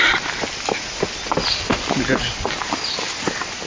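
Irregular footsteps, sharp scuffs and knocks coming unevenly, a few to the second.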